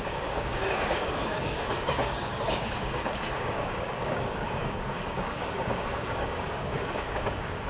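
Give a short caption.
Mumbai suburban electric local train running: a steady, dense rumble with scattered sharp knocks.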